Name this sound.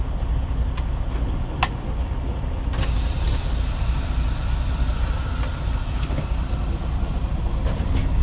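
truck engine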